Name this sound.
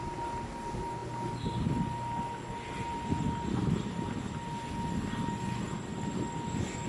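vehicle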